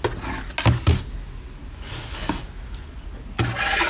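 Hard plastic pistol case handled on a wooden table: a few sharp knocks and clicks, then a scraping slide near the end.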